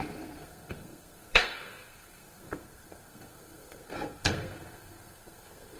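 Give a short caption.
Handling noises from a Go-fer III carriage with its radius-rod attachment on a steel plate.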